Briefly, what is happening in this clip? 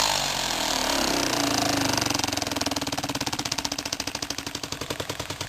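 Tiny clear-plastic air engine from a 1986 Tomy Air Jammer toy car running on compressed air: a fast whine with air hiss.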